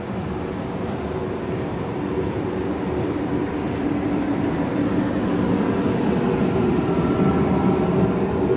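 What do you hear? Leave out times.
Bombardier SN 2001 low-floor tram approaching and passing close by: a steadily rising hum of motors and steel wheels on the rails.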